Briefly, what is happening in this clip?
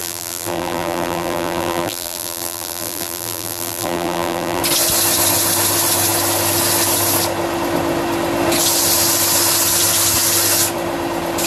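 Benchtop belt-and-disc sander running with a steady motor hum while a thin wooden strip is pressed onto the moving belt.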